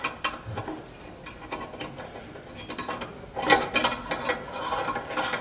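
Small metal clicks and scrapes of a flame sensor and its mounting screw being fitted back into a Carrier gas furnace's burner assembly by hand, busiest from about three and a half seconds in.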